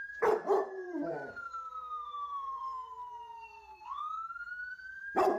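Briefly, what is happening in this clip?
A dog howls along with a passing ambulance's wailing siren.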